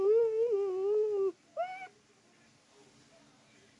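A high-pitched child's voice humming a wordless, wavering tune for about a second and a half, then one short high note about one and a half seconds in.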